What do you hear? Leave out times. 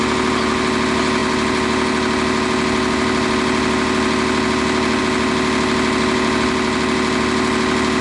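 An engine idling steadily, a constant hum that holds one pitch throughout.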